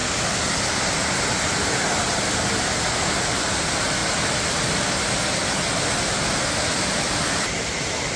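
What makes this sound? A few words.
water feature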